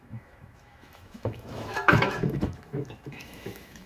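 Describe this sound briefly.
Brembo brake caliper being worked off its disc and handled.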